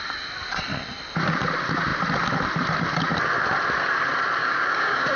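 Rushing water of a cascade over rocks, steady at first; about a second in it turns suddenly louder and closer, a dense splashing gush with gurgles, as the water pours over the camera. A heavy thump comes near the end.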